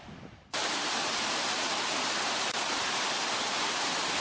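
Waterfall rushing over rock, heard close up as a loud, steady roar of water. It cuts in sharply a little under a second in, after a brief quieter stretch.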